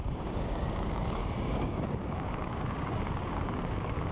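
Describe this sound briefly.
Wind rushing over the microphone during a descent under an open parachute canopy. It is a loud, steady buffeting noise, heaviest in the low end, with a few brief lulls.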